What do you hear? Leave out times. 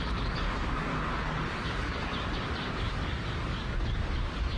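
Outdoor ambience with a rapid, high-pitched chirring trill that comes and goes for most of the time, and a few low thumps of footsteps on the ground.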